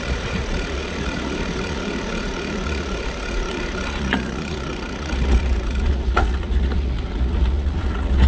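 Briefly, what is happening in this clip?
Noise of riding a bicycle along a road: wind gusting on the microphone, with a few clicks.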